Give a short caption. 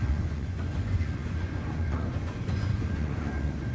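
Double-stack intermodal well cars rolling slowly past, a steady low rumble with wheel clatter over the rail joints and crossing trackwork.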